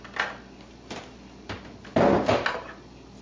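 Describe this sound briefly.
Laptop parts and a small hand tool handled on a tabletop: scattered light clicks and knocks.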